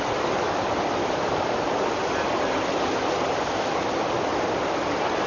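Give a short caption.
FlowRider sheet-wave machine running: a thin sheet of pumped water rushing steadily up the sloped riding surface.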